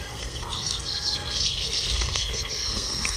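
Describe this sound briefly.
Small birds chirping: many short, high calls scattered throughout.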